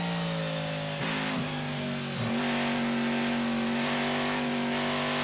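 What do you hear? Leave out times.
The 1953 BRM V16 Mk2's supercharged 1.5-litre V16 racing engine, being driven hard. Its pitch rises and falls with the revs, with a few sudden dips and recoveries.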